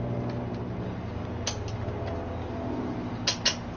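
Light metallic clicks of a fine-thread bolt being handled against a metal seat-belt L-bracket: one about halfway in and two close together near the end, over a steady low hum.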